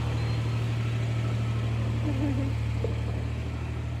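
A steady low machine hum, like a motor running, holding at an even level throughout.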